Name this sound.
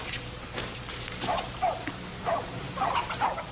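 animal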